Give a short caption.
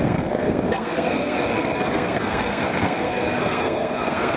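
Steady rush of air over the onboard camera of a Skyhunter 1.8 m RC plane in flight, mixed with the even drone of its electric motor and propeller.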